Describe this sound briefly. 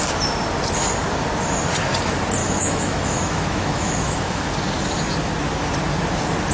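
Steady background noise with a low hum, and short, faint, high-pitched chirps scattered throughout.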